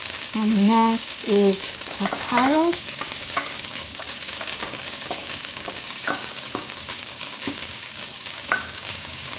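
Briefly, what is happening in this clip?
Diced carrots, minced pork and meatloaf sizzling in oil in a frying pan.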